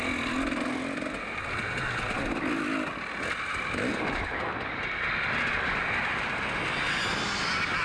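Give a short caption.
KTM 250 EXC Six Days single-cylinder two-stroke engine revving hard on the throttle off-road as heard from on the bike, its pitch swinging rapidly up and down as the rider blips and opens the throttle, with a steady rush of wind and tyre noise underneath.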